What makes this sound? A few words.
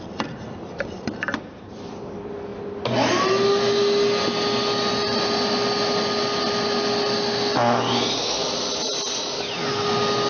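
power tools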